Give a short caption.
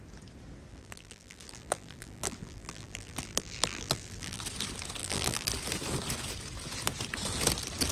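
Dry leaf litter and forest-floor debris rustling and crinkling close by, with many small clicks and snaps, as porcini are handled and dug from the soil.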